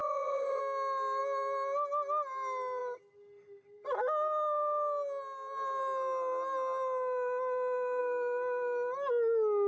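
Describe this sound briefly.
A man howling like a wolf: two long, held howls.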